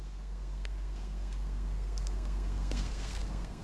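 Outdoor field sound: a loud, steady low rumble, like wind on the microphone or nearby traffic, with a few faint clicks over it.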